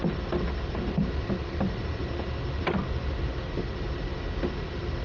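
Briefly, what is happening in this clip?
Handling noise from a handheld camcorder being swung to follow a flying bird: a run of irregular knocks and clicks.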